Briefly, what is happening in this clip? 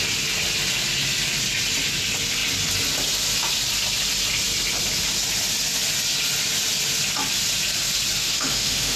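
Fish fillets sizzling as they fry in hot oil in a non-stick pan, with the odd click of a spatula against the pan.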